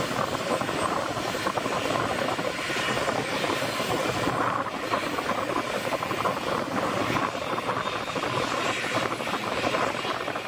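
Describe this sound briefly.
Twin turbine engines of an EC145 (MBB/Kawasaki BK 117 C-2) helicopter starting up, a steady hiss with a faint whine as the main rotor begins to turn.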